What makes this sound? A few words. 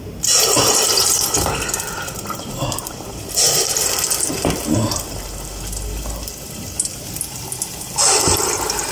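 frying oil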